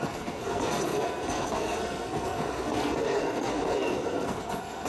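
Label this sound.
train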